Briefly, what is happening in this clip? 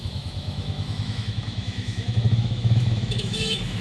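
Motorcycle engine running out on a racing circuit.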